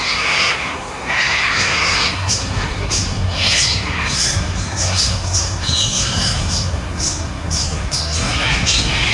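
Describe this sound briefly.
Birds calling.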